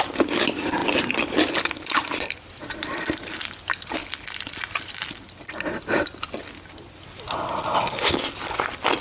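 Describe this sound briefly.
Close-miked chewing of chicken fried steak with cream gravy and fried eggs: wet, sticky mouth sounds with crunches of the breaded crust, heard as a quick run of clicks and smacks.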